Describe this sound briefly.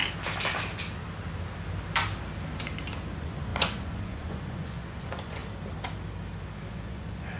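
Glass rods clinking against one another and on the metal-topped bench as they are handled.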